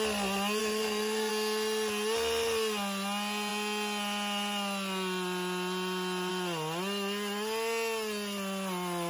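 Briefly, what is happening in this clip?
Husqvarna two-stroke chainsaw running at high revs, cutting into a wood carving. Its engine pitch holds mostly steady under load.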